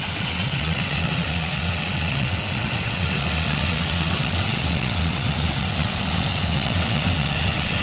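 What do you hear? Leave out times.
Kubota rice combine harvesters running steadily under load while cutting standing rice, a loud, even diesel engine sound with a strong low hum.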